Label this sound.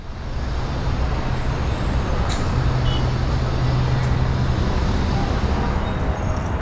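camera shutter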